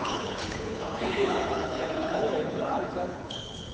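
Badminton rally in a sports hall: sharp racket hits and footfalls on the court over people talking, with a short high squeak near the end.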